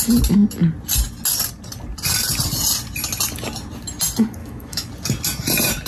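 Eating sounds: cutlery clinking and scraping against a dish, a string of scattered sharp clicks with short rustling bursts.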